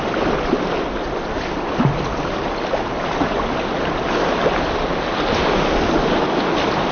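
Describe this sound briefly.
Rushing whitewater of a class 2 river rapid, a steady wash that grows gradually louder as the kayak closes in and runs down into it, with a few sharper splashes.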